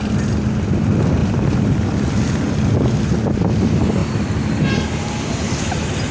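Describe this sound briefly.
A vehicle engine running steadily under continuous street traffic noise.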